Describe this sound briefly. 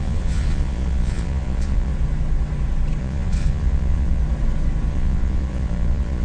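Steady low rumble of a car being driven through city streets: engine and tyre noise at an even level.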